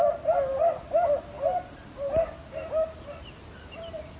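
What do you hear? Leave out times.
Beagles baying while running a rabbit on scent.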